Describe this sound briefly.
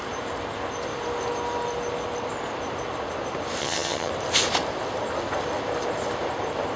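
Steady outdoor background rumble and hiss with a faint steady hum.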